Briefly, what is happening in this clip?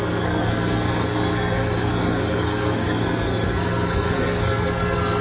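Okuma MC-V4020 vertical machining center running.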